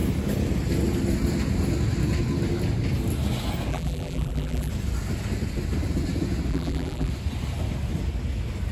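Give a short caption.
Loaded coal cars of a freight train rolling past close by at low speed: a steady rumble of steel wheels on rail.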